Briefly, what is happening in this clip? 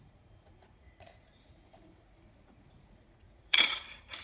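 Metal multi-wheel dough cutter set down on a metal plate.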